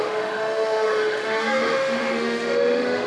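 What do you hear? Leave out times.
Several powerboat engines running at once, their engine notes at different pitches shifting up and down.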